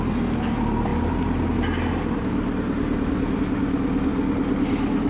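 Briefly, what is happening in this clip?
Diesel engine of a backhoe loader running steadily.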